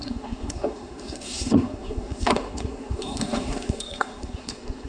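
Sparse light clicks and knocks of fishing gear in a small boat while a smallmouth bass is played on a rod, with one sharp knock a little under two seconds in.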